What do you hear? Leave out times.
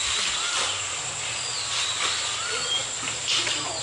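Outdoor ambience of small birds chirping on and off over a steady high insect drone, with a few sharp clicks or knocks.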